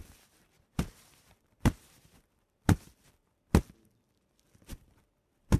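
A soft sheet being struck seven times, about once a second, each sharp hit trailing into a brief rubbing, scraping friction sound. The hit just before 5 seconds is softer than the rest.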